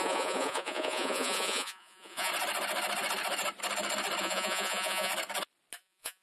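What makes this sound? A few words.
saw and hammer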